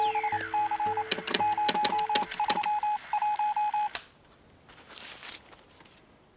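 Morse code beeps from a military field radio set: one tone keyed on and off in dots and dashes, over a steady hum, a falling radio whistle and sharp crackles of static. It cuts off abruptly about three and a half seconds in, leaving only a faint rustle.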